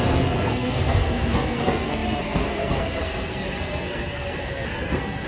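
Electric commuter train moving at the station platform: a rumble that slowly fades, with a motor whine that falls gradually in pitch.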